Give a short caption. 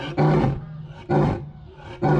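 A lion roaring.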